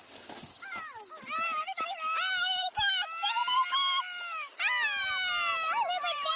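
Children's high-pitched voices calling and shouting without clear words, some calls drawn out and sliding in pitch, starting about a second in.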